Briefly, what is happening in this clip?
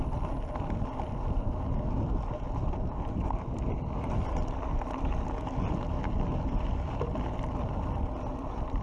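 Wind buffeting the microphone of a mountain bike rider's camera as the bike rolls along a dirt track, with tyre noise: a steady, fluttering rumble.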